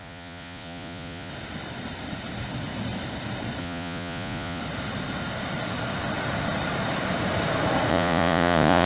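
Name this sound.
train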